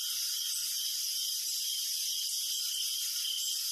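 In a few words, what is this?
hiss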